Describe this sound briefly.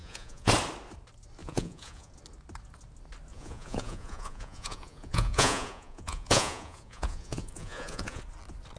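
Pneumatic roofing nailer firing nails through starter-strip asphalt shingles into the roof deck.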